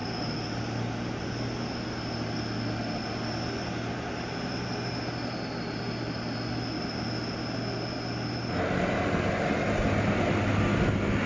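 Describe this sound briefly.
Heavy diesel trucks driving past close by, engine and road noise steady.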